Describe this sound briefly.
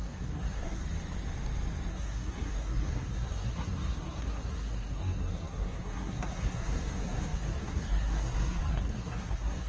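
Dacia Duster's tyres rolling and crunching over a loose rocky gravel track, with many small stone clicks over a steady low rumble, and wind buffeting the camera mounted on the outside of the car.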